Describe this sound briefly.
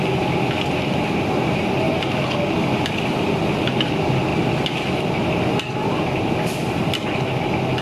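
Steady cooking noise from a wok of jengkol stew in spiced sweet-soy sauce over the stove, with a metal spatula scraping and clinking against the wok as it is stirred.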